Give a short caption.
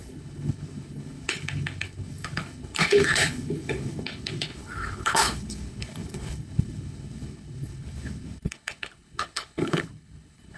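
Toy kitchen pieces and play food handled and set down: many separate hard clacks and knocks, some in quick clusters.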